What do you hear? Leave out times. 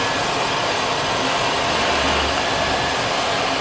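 M1A2 Abrams tank's gas turbine engine running as the tank drives down the loading ramps of a C-17 cargo hold.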